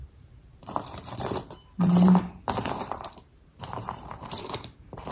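Small plastic jewelry bags crinkling and rustling in several short bursts as pieces of jewelry are handled, with a brief low hum about one and a half seconds in.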